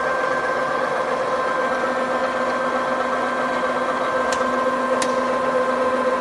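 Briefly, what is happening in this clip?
Pornitz PUN 2 universal milling machine running, its motor and gearbox giving a steady hum with a constant whine.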